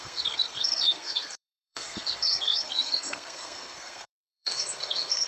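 Wild songbirds chirping in quick, high twittering phrases in three bursts over a faint steady hiss. The sound drops out completely twice for a moment, where trail-camera clips are joined.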